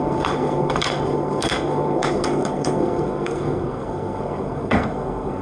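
Hand pepper grinder twisted over a pan, grinding black peppercorns with a run of sharp, irregular clicks and cracks for about three and a half seconds. One more single click comes about four and a half seconds in.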